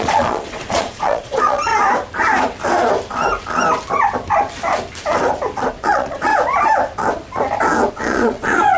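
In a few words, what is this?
puppies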